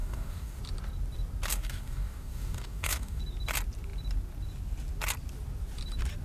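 Single-lens reflex camera shutters clicking about six times at uneven intervals, with a few short high-pitched beeps between the clicks, over a steady low rumble.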